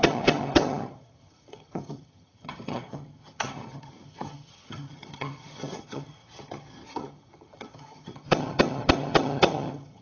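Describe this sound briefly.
Hand tools and fittings at an electrical box: a screwdriver and metal receptacle parts clicking, scraping and tapping against a plastic box.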